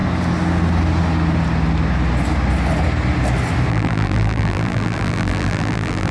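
A steady low engine hum over a haze of outdoor traffic noise.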